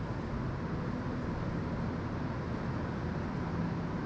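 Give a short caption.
Tokyu Tamagawa Line electric train standing at the platform with its doors open.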